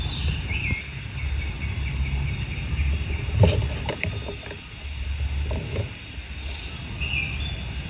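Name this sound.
rooster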